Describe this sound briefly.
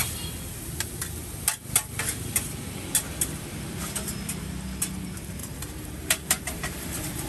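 Street ambience: a steady engine hum of passing traffic, with irregular sharp taps and clinks throughout.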